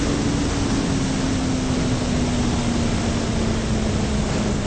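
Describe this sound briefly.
Benelli motorcycle engine pulling through one gear.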